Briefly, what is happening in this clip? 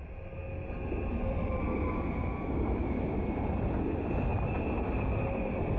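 R-Net Stadler FLIRT electric multiple unit passing close by on the track.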